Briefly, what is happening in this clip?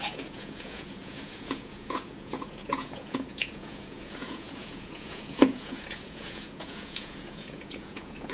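Close-up eating sounds: chewing and biting, with scattered short clicks and taps of a spoon and bowl.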